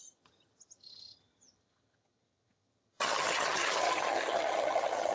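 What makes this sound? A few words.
pouring water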